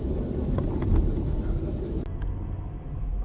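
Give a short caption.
Car driving, heard through a dashcam: a steady low rumble of road and engine noise, with a few faint ticks.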